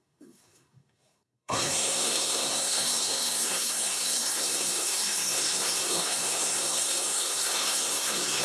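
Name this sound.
circular saw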